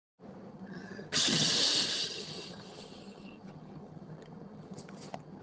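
A sudden loud hiss like air rushing out of a punctured tyre, starting about a second in and fading over about two seconds, after a brief moment of silence.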